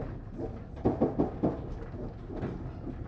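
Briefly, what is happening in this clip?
Passenger train running, heard from inside the carriage: a steady low rumble with irregular knocks and rattles from the wheels and car body.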